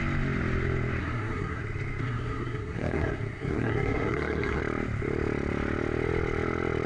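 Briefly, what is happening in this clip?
Stomp pit bike's 125cc Lifan single-cylinder four-stroke engine, newly fitted and being run in, revving up and down under riding load, the pitch climbing and falling over and over with brief dips as the throttle is closed between pulls.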